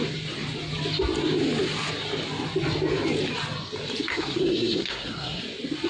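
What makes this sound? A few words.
dove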